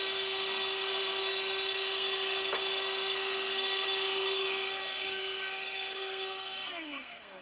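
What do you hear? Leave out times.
Handheld vacuum cleaner running steadily while cleaning truck floor carpet.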